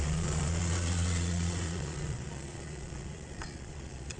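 A motor vehicle's engine running close by, its low hum fading away over the first two to three seconds. A couple of faint clicks come near the end.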